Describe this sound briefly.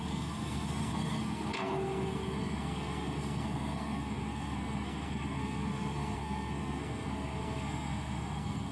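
Hyundai crawler excavator's diesel engine running steadily while it loads soil into a steel tipper truck body. Several sharp knocks and thuds.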